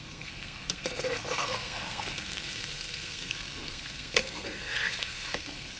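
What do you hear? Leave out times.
A metal spatula stirs and scrapes crumbly ground chana dal frying in ghee in an aluminium pot, with a faint sizzle.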